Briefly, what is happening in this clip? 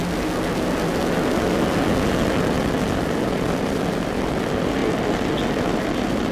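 Falcon 9 first stage's nine Merlin engines at liftoff: a loud, steady rush of rocket exhaust noise, heavy in the low end, continuing without a break as the rocket climbs away.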